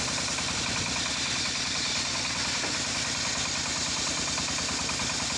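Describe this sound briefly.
Single-cylinder stationary diesel engine running steadily under load, belt-driving a homemade table circular saw whose blade rips lengthwise through a teak log, the engine's beat under the hiss of the cut.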